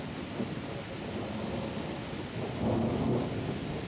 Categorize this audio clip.
Sound effects > Natural elements and explosions